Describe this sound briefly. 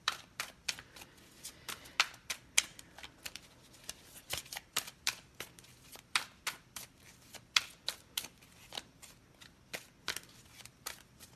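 A tarot deck being shuffled overhand by hand.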